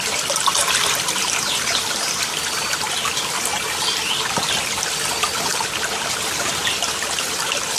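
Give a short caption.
Shallow stream trickling over rocks, with splashing as a sheet of bark is rinsed in the water and a clay pot is dipped in and filled.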